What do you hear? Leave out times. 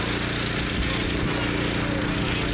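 A vehicle engine idling steadily.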